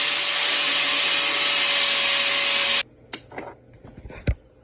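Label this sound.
power tool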